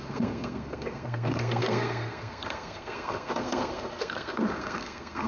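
Plastic air filter housing and ribbed rubber intake duct being handled and pushed into place: a handful of separate knocks and clicks about a second apart, with a low hum underneath in the first half.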